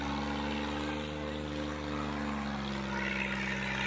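Mahindra 265 DI tractor's three-cylinder diesel engine running steadily under load as it pulls a disc harrow through the soil, its pitch wavering slightly.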